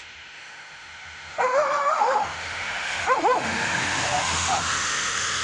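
A dog barking behind a garden fence: a loud burst of barks about one and a half seconds in, more barks about a second and a half later, then a falling whine.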